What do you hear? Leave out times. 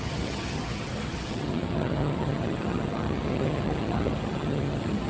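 Steady rushing of a swift-flowing water channel.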